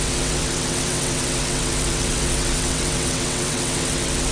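Steady low electrical hum with an even hiss over it: the background noise of an old analogue video recording, with no other sound.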